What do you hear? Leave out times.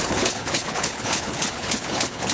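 S.K. Campbell threshing machine running under belt drive while straw is fed in: a steady, dense clatter from its spinning pulleys, belts and shaking parts.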